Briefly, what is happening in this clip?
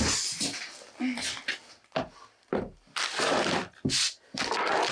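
A photo printer is pulled from its box: plastic wrap crinkling and rustling, and white foam packing blocks rubbing and scraping, in irregular bursts with a few knocks.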